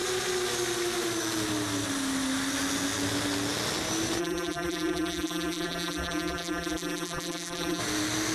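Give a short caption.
Brushless motors and 5-inch propellers of an FPV quadcopter whining, heard from the camera on board; the pitch rises and falls smoothly as the pilot works the throttle, over a steady hum and rushing air.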